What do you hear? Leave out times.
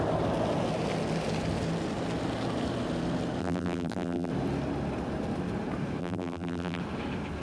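Vehicle engine and road noise with wind rush, heard from the moving vehicle, with a low steady engine hum early on.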